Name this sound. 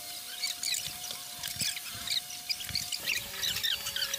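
squeaks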